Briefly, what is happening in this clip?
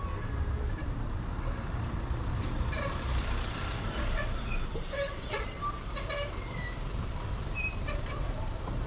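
Steady city traffic rumble.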